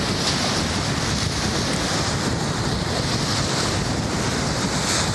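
Strong wind blowing across the microphone: a steady, rumbling buffet of wind noise.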